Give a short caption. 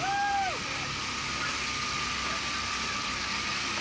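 Small outboard motor running steadily under a hiss of wind and water as the boat moves along.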